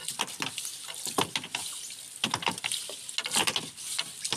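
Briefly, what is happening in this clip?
Wet fishing net being handled and sorted over an outrigger boat: irregular sharp knocks and clatters throughout, with water dripping and splashing off the mesh.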